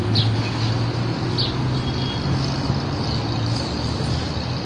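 Outdoor ambience: a steady low hum like a motor running, with a bird giving a few short high calls.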